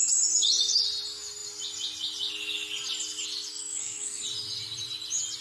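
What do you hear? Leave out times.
Several birds singing together: rapid, high-pitched chirps and whistled trills overlapping throughout.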